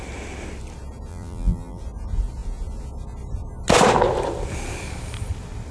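A single shot from a .45 Colt single-action revolver, about four seconds in, with an echo trailing off over about a second.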